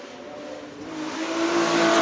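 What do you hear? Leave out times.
Porsche 917K's air-cooled flat-12 race engine under hard acceleration, its pitch rising and falling with throttle and gear changes.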